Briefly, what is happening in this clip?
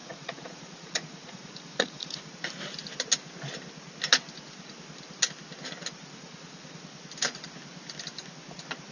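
Wrench and metal parts clinking and clicking at irregular intervals as a dirt bike's rear axle nut is tightened by hand.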